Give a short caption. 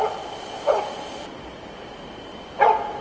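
A Jämthund (Jämtland spitz) moose dog barking from far off, faint.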